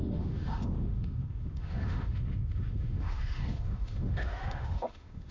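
Wind rumbling on the camera microphone, with handling noise, while a hooked catfish is fought on rod and reel. A short run of high ticks comes right at the start and a few brief voice-like sounds follow later. The rumble drops away about four and a half seconds in.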